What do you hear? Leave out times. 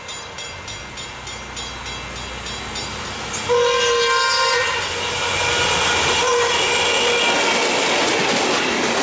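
NSW 47 class diesel locomotive 4708 hauling a heritage passenger train, growing louder as it approaches.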